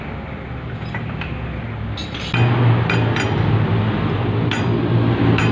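Sharp metallic taps, irregular and about one or two a second, of a steel drift or punch driving a new bearing into the hub of a scooter's CVT pulley. About two and a half seconds in, a steady low machine hum starts abruptly and continues under the taps.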